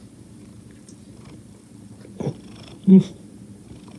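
A tabby cat gives one short, chirp-like trill about three seconds in, after a faint click. A faint steady low hum runs underneath.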